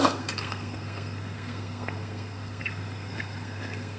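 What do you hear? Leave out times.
Close-up eating sounds.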